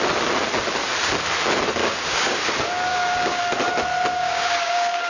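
Fireworks finale: gold aerial bursts and crackling stars going off in a loud, dense barrage of bangs and rapid crackles. A long held tone joins about three seconds in and slides down at the end.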